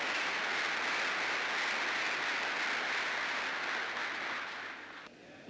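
Large seated audience applauding loudly, the clapping dying away near the end.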